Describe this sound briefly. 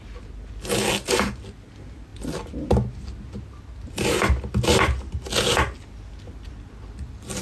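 Kitchen knife cutting an onion on a wooden cutting board: runs of a few sharp knocks of the blade on the board, with short pauses between.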